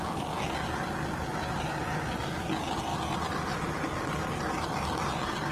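Handheld butane torch burning with a steady hiss, with one light click about two and a half seconds in.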